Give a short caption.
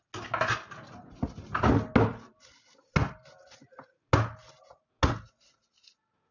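Garlic cloves being struck and crushed on a cutting board with a metal tool.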